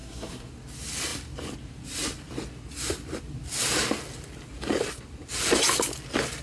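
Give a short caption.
Hands squeezing, kneading and pulling apart thick slime, giving a dense run of sticky crackles, pops and squelches. The crackling is busiest over the first two-thirds and turns sparser and softer after a change of slime.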